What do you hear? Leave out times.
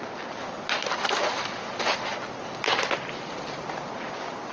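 A softball popping into leather gloves and a catcher's mitt during catching and throwing drills.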